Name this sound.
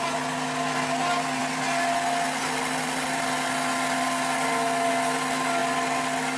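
skid-steer loader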